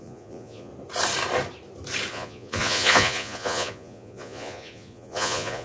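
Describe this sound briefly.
A hand mixing dry flour, sugar and spices in a plastic bowl.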